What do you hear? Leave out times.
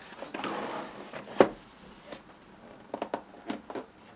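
Cardboard product box being handled and turned over by hand.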